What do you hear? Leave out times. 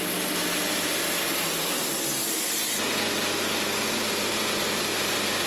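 Wood-Mizer LT70 bandsaw sawmill running steadily, its band blade cutting through a log.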